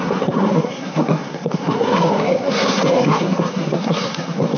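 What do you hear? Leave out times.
Steady wind and water noise on the microphone, with scattered clicks and rustles from gloved hands handling a fishing line and hook right by it.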